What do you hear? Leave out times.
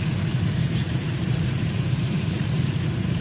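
Amudi fish pieces frying in hot oil in an aluminium kadai: a steady sizzle, over a low steady hum.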